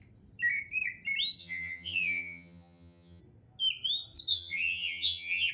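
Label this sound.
magpie-robin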